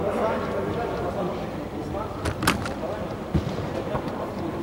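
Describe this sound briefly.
Indistinct voices of players talking at a distance in a large indoor sports hall, with a few sharp knocks.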